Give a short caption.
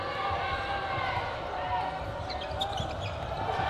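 Busy sports-hall ambience.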